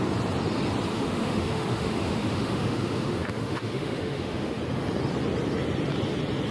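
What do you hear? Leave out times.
Steady rush of a fast mountain river's white water tumbling over boulders.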